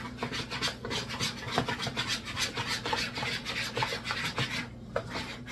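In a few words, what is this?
dough whisk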